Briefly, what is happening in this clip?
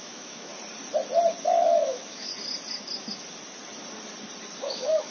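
A dove cooing.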